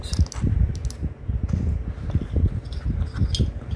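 Close handling sounds of metal pin badges being pushed into a stuffed fabric pin cushion: irregular soft bumps and rustling, with a few small sharp clicks of the badges' metal.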